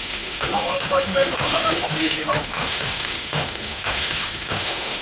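Egg and chicken pieces sizzling in hot oil in a stainless steel wok, while a metal spatula stirs and scrapes against the wok's sides in quick strokes, about two to three a second.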